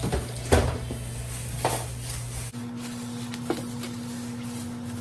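Bubble wrap crinkling and rustling as wrapped items are unwrapped and handled, with a few sharp knocks of hard plastic parts against the table, the loudest about half a second in. A steady low hum runs underneath and changes pitch abruptly about two and a half seconds in.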